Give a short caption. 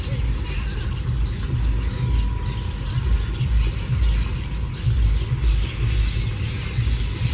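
Birds chirping outdoors.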